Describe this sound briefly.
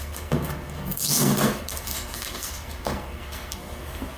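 Paper crinkling and crackling as the decal's backing paper is handled and peeled away from the vinyl.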